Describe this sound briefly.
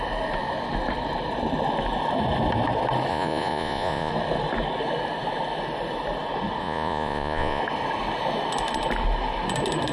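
Underwater sound through a camera's housing: a steady muffled rush of water noise.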